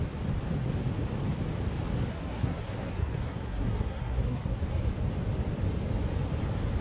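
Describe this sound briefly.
Surf washing in over rocks and sand at the water's edge, a steady rush, with heavy wind buffeting on the microphone.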